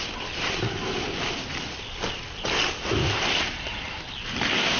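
A cleaver chopping through the stalks of leafy greens: two sharp chops about half a second apart, with leaves rustling near the end as the cut greens are gathered up.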